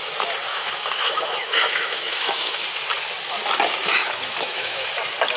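Outdoor tree-canopy ambience: a steady high-pitched hum, like insects, over a soft hiss, with a few sharp clicks and rustles in the second half.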